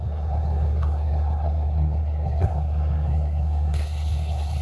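Diesel pickup truck engine idling close by, steady, with a rapid even clatter over its low note. A single sharp click about two and a half seconds in, and a brief hiss near the end.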